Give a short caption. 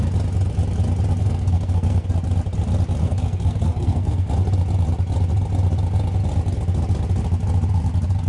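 Supercharged engine of a 1941 Willys gasser idling steadily, a loud, even low rumble.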